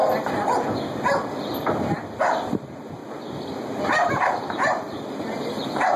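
A dog barking repeatedly, a string of short barks at uneven spacing that stops near the end.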